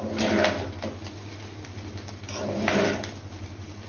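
A spatula scraping and turning cooked fried rice in a pan, in two drawn-out strokes, one about half a second in and one near three seconds in, over a steady low hum.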